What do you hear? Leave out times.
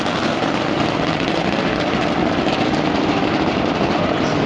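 GT race car engines running hard and continuously.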